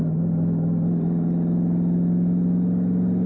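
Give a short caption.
6.5-litre turbo-diesel V8 pulling through the gears, heard from inside the cab.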